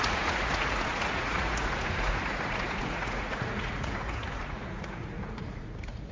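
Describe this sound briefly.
Audience applauding in a large concert hall, in two waves.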